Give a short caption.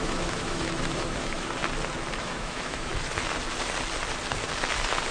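Background noise layer of an ambient dub techno track played on an Akai Force: a steady hiss with scattered crackles like rain.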